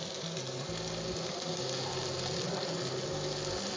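Long beans and tomatoes sizzling as they stir-fry in an oiled wok: a steady frying hiss with faint spattering ticks.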